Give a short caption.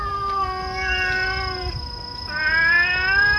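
Cats yowling at each other in a standoff: three long, drawn-out, wavering howls.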